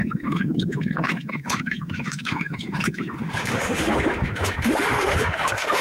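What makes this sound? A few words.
lapping water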